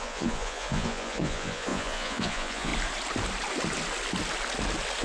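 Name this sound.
footsteps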